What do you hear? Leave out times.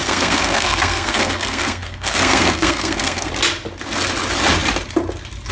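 Clear plastic bag crinkling as it is torn open and an exercise band set is pulled out of it.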